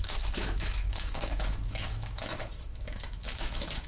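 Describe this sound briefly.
Baseball cards handled and flicked through.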